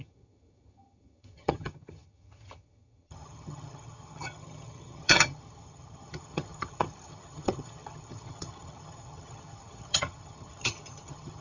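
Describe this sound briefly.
Oyster and chilli batter being stirred in a bowl, with scattered wet clicks and knocks.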